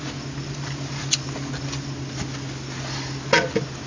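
A steady low hum, with a sharp click a little over a second in and a louder, sharper knock about three and a half seconds in.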